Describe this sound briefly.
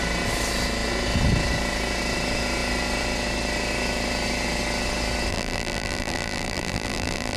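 Air compressor running steadily.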